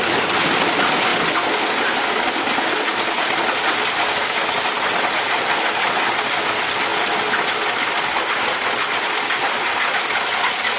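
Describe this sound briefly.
Komar auger shredder crunching and breaking up rigid plastic crates and panels: a dense, continuous crackling and cracking of plastic over the running machine.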